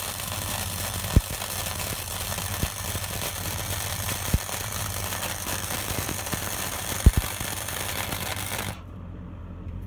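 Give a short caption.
Flux-core wire welding arc from a Sealey Mighty MIG100 gasless welder laying a bead on 3.5 mm steel at maximum current: a loud, steady crackle with scattered sharper pops and a low hum under it.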